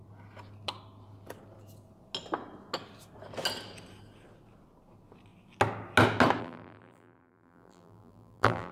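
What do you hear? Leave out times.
A mallet striking the handle of a wood-carving gouge, cutting into a wooden moulding.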